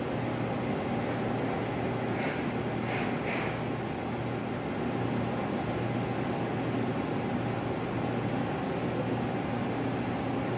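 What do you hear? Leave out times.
Steady drone of running air-handling fan machinery: an unchanging hum with a higher steady tone over it.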